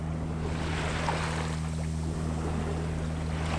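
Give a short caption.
Sailboat under way: water rushing past the hull and wind on the microphone, over a steady low hum.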